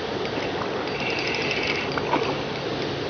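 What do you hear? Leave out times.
Spinning reel cranked to wind in a hooked fish, giving a fast, rough mechanical clicking.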